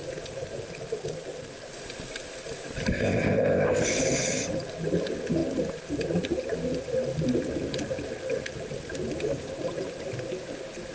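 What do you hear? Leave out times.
Scuba diver breathing through a regulator underwater.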